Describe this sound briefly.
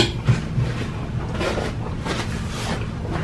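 Close-miked eating sounds.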